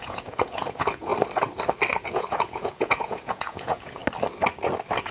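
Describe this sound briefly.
Close-miked chewing and biting of grilled octopus skewers.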